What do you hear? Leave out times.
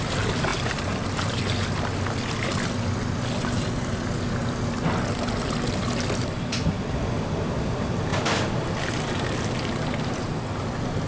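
Tap water running steadily into a steel basin while gloved hands slosh and squeeze chopped cabbage greens in the water.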